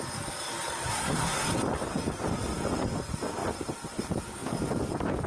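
South African Railways Class NG G16 Beyer-Garratt steam locomotive standing in steam: a steady hiss of escaping steam that cuts off sharply about one and a half seconds in, over a low, uneven rumble.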